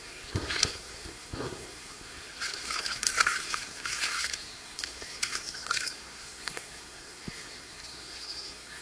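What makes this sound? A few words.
fish splashing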